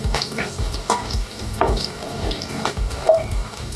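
Chopped onion sizzling in hot vegetable oil while a slotted spatula stirs it around the pot, with irregular knocks of the spatula against the pot. The onions are being fried toward golden brown.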